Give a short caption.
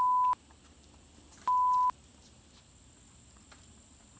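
Censor bleeps.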